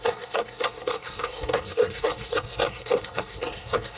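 Razor blade scraper rasping over a car's painted wing in quick short strokes, about four a second, with light pressure, scraping off flakes of peeling clear coat.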